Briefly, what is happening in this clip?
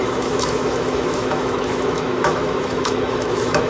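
Oil sizzling steadily in a hot nonstick wok, with a few light ticks and scrapes as a silicone spatula moves half-cooked scrambled egg around the pan.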